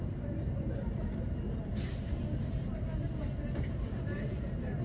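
Inside a 2007 Solaris Urbino 12 III city bus, its DAF PR183 diesel engine runs with a steady low drone. About two seconds in, a sudden hiss of compressed air vents from the bus's air system, lasting a couple of seconds before fading.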